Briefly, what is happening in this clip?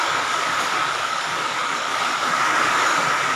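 Heavy rain pouring down, a steady hiss that holds without let-up.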